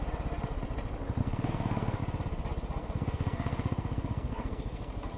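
Royal Enfield Bullet's single-cylinder engine running as the bike rides along, a steady, even low pulsing beat heard close up from the rider's seat.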